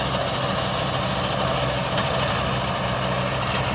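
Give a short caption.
Tractor diesel engine running steadily while it pulls and drives a Gobind super seeder working the ground.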